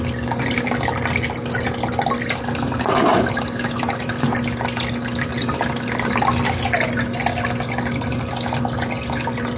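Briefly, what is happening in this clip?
Water running over the riffles of a small electric recirculating sluice.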